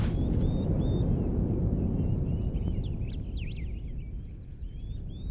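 Inflatable snow tube sliding fast down a snow-covered ski jump hill: a steady low rumble of wind buffeting the microphone and the tube running over the snow. Over it there are a few short high-pitched chirps and squeaky glides.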